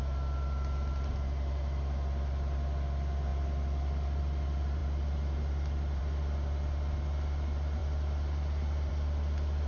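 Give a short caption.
Leyland Olympian double-decker bus's diesel engine running at a steady speed, a loud, even low hum heard from inside the upper deck.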